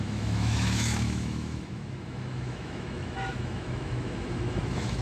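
Engine hum and road noise inside a moving vehicle's cabin, with brief horn toots just after the start and about three and a half seconds in, and a louder rush that swells and fades between a half and one and a half seconds in.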